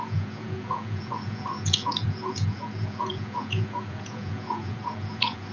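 A steady electrical hum with an even ticking throb about three times a second, with a few light clinks of fingers on metal plates about one and a half seconds in and near the end.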